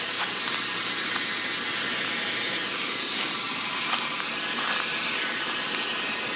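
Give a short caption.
Flame-thrower weed torch burning steadily: a continuous loud hiss whose pitch wavers slightly.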